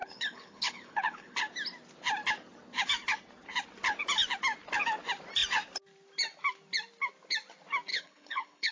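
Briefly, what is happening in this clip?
A flock of Eurasian coots calling, played as a recorded bird-trapping lure.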